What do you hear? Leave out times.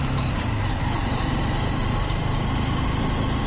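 Junak Vintage motorcycle engine running on the move.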